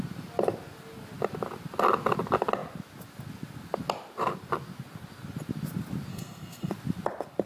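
Steel seal-carving knife cutting into a soft Helan seal stone: short, irregular scraping and chipping strokes, with a quick run of strokes about two seconds in and single sharper cuts later.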